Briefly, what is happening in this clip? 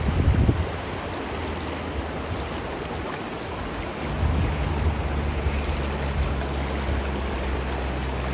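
Shallow river water rushing steadily over a rocky riffle.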